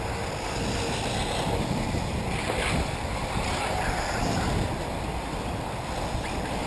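Wind buffeting the microphone outdoors, a steady rumbling rush, with one short click about two and a half seconds in.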